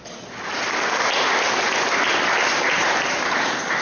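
Audience applauding, starting about half a second in, swelling quickly and holding steady before easing off near the end.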